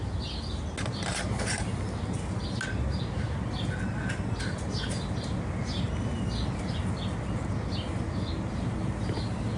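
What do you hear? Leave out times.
Small birds chirping over and over in the background above a steady low hum.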